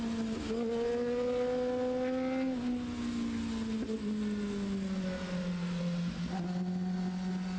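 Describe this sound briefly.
Motorcycle engine running under way, its pitch rising and falling as the throttle is worked.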